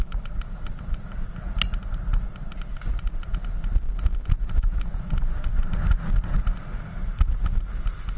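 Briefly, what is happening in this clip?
Wind buffeting and road rumble on the microphone of an action camera on a road bicycle being ridden along paved streets.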